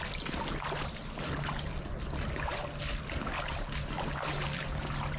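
Wading boots sloshing through a shallow creek, with irregular splashes over the steady trickle of the moving water.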